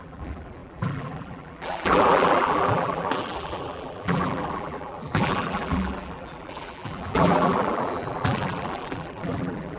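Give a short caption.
Four-wall handball rally.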